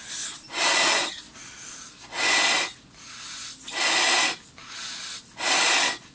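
Mouth-inflating a large 36-inch latex balloon: four strong exhales blown into its neck, each a hissing rush of air about half a second long, spaced about a second and a half apart, with quieter inhales between.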